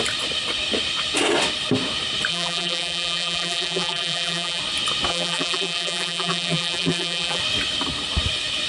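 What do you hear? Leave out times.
Fingers mixing and gathering rice with curry on a steel plate: soft wet squishing and small clicks of fingertips against the metal.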